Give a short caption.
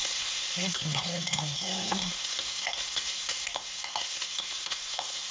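Diced carrots, celery and chopped red onion sizzling in hot olive oil in a frying pan, a steady hiss with irregular crackles and pops throughout, as the onion goes into the pan.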